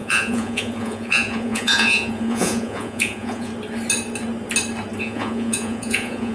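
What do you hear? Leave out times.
Metal chopsticks clicking and scraping against a porcelain bowl, with soft mouth sounds of eating, over a steady low hum.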